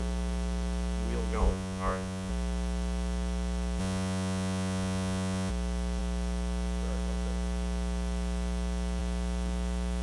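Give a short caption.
Steady electrical mains hum with a ladder of overtones in the recording's sound feed, the sign of the audio fault during the sermon.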